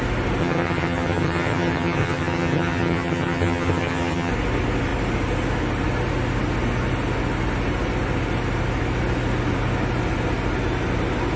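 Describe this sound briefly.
Steady low machine hum under an even broad hiss, holding one level throughout with no breaks or knocks.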